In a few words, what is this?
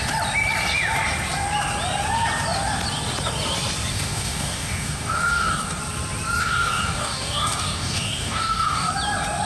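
bird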